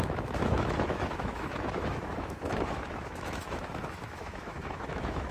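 Wind buffeting the microphone: a loud, uneven low rumble of rushing air.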